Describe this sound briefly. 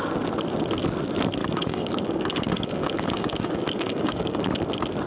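Mountain bike coasting fast down a rough dirt forest trail: wind noise on the Garmin VIRB action camera's microphone over the rumble of tyres on dirt and stones, with frequent small rattles and clatter from the bike.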